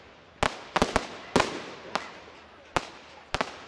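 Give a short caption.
Fireworks display.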